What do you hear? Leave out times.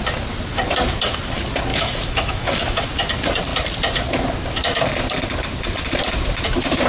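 Hand-cranked lifting jack under a Model T railcar, clicking and ticking as it is cranked to raise the car off the rails for turning.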